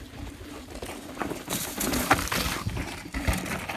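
A mountain bike and a running dog going past on a dry, rocky dirt trail: tyres crunching and scuffing over loose gravel, loudest about halfway through.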